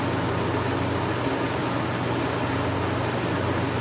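Electric fan running steadily: an even hiss with a low hum.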